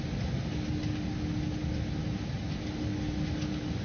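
Airbus A318 airliner's engines running at low thrust, heard from inside the cockpit as the jet rolls slowly along the runway: a steady low rumble with a hum that breaks off briefly every second and a half or so.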